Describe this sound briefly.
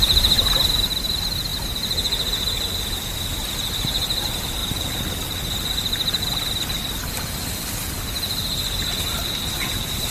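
Insects trilling steadily in one continuous high note by the lakeside.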